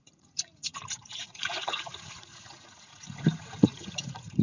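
Hot water poured from a pot into a wide aluminium basin, splashing and filling it, starting about half a second in. A few dull knocks near the end.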